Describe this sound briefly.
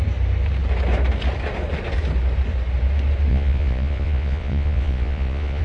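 Steady low rumble of a vehicle moving along a flooded street, heard from on board, with a haze of water and road noise over it.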